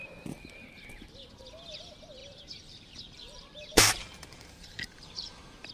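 A single rifle shot about four seconds in, a sharp crack with a brief ring-out. Birds chirp faintly around it.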